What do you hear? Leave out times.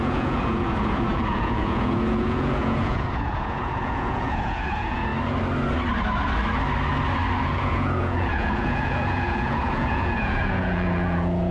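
Car engine revving hard, its pitch climbing and dropping several times, with tyres screeching as the car drifts.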